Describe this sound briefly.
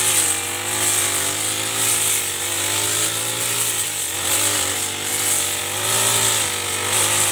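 Chinese-made Honda-type four-stroke backpack brush cutter running at high revs while cutting through thick weeds. Its engine note keeps dipping and picking up again as the cutting head bites into the growth and clears it.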